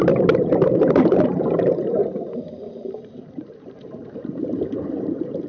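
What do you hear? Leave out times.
Scuba diver's regulator breathing heard underwater.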